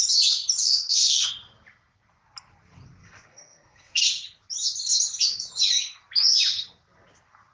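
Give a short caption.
Baby macaque crying.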